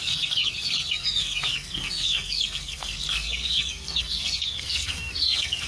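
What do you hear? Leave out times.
A brooder full of young chicks peeping nonstop, many short, downward-sliding peeps overlapping into a steady chorus.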